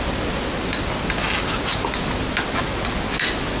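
A few faint, light metallic clicks and scrapes of a small metal tool's tip against the stainless-steel build deck of a rebuildable dripping atomizer, the loudest a sharp click about three and a half seconds in.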